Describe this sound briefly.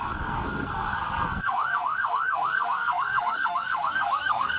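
Emergency vehicle sirens on responding fire apparatus.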